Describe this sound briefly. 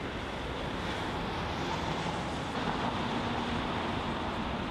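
Steady rush of street traffic with wind buffeting the microphone.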